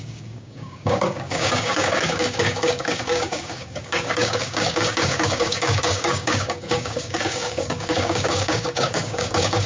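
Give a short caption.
Wire whisk beating a runny chocolate cake batter in a plastic bowl.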